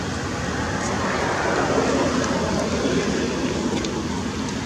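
A road vehicle passing: a steady rushing noise that swells about two seconds in and fades away again.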